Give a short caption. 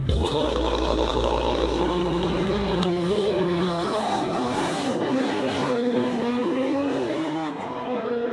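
Two cars launching and accelerating hard side by side: the loud twin-turbo straight-six of a 650 hp Stage 3 BMW M3 F80 with a decat Milltek exhaust, and an Audi RS Avant. Engine pitch climbs through each gear and drops sharply at four quick upshifts.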